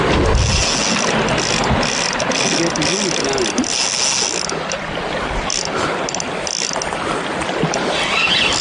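Spinning fishing reel clicking in uneven spurts of rapid high-pitched ticks, its drag giving line to a hooked carp.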